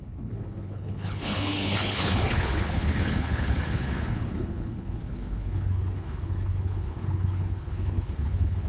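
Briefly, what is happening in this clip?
Automatic car wash heard from inside the car: a steady low rumble.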